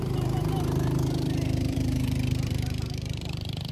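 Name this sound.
boat engine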